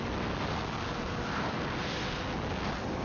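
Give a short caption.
Wind rushing over the microphone of a Kawasaki sportbike cruising at highway speed. The engine's steady note runs faintly underneath, drifting slightly upward in pitch.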